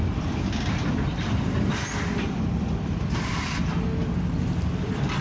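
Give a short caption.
Diesel freight train rolling slowly past: the locomotives' engines drone steadily under the rumble of the wheels, with scattered clicks and clanks from the freight cars passing over the rails.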